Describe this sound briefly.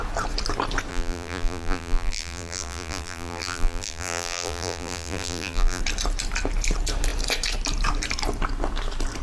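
Close-miked biting and chewing of whole raw shrimp in a spicy marinade: shells crunching, with many small crackling clicks and a few louder crunches spread through.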